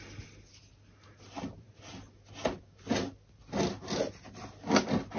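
Paint brush scrubbing WD-40 over a muddy plastic RC car body shell: a run of short, faint brushing strokes starting about one and a half seconds in.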